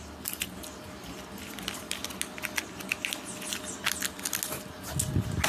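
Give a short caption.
Kinder Joy egg being opened by hand: its thin plastic shell and foil seal crackle and click in scattered small bursts.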